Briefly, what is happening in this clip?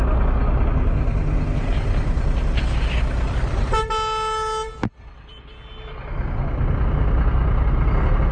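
Night street traffic heard from a vehicle window: steady engine and road rumble.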